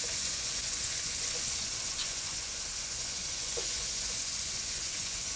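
Pieces of chicken and green pepper sizzling steadily in a nonstick frying pan, turned down so the grated cheese scattered over them doesn't burn.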